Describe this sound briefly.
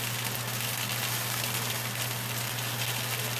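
Steady sizzling of food cooking on a hot gas stovetop: skewered chicken wings on a griddle pan and oil in a frying pan. A steady low hum runs underneath.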